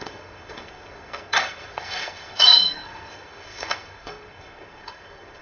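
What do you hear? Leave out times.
Iron weight plates and other gym gear clinking, knocking and scraping as they are handled, set down and shifted on a concrete floor.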